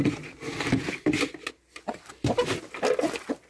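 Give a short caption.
Hens clucking in short, separate calls.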